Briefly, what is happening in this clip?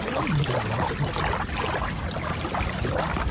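Steady rustling and crackling of grass and soil as the cat moves about.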